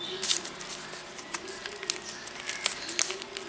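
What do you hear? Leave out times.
Sheet of printed paper rustling and crackling in the hands as it is folded and creased, with scattered sharp crinkles. A faint low, wavering sound runs in the background.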